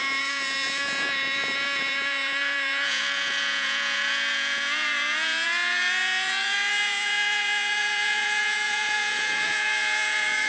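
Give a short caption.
Several model racing planes' small two-stroke glow engines are started one after another and run at high revs, a buzzing whine with many overtones.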